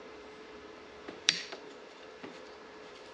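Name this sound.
ratchet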